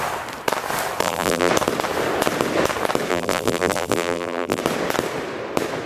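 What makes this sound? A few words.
fireworks battery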